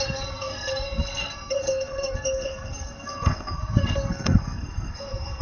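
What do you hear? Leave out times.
Sheep bells on a grazing flock clanking and ringing, many bell tones overlapping, with intermittent low rumbles underneath.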